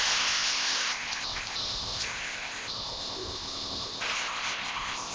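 Steady hiss of background noise, changing in strength in steps every second or so.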